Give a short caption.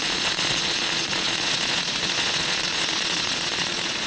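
Steady hiss of radio static from a radio telescope receiver, with a faint steady hum underneath and no signal in it.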